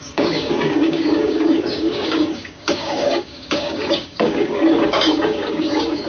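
Metal spoon stirring and scraping around an aluminium saucepan of coconut cream and rice flour, with a few sharp clinks against the pot.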